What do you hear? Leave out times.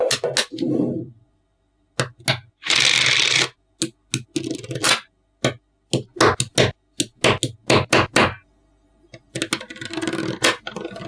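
Small magnetic balls clicking and snapping together in quick clusters as they are placed one after another.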